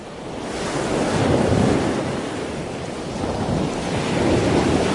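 Sea water rushing over rocks in swells, building over the first second and surging twice, once early and again near the end.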